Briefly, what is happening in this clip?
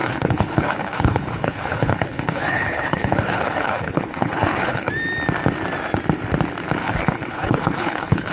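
Fireworks display going off in a rapid, continuous barrage of bangs and crackling from aerial shells and ground-level fountains.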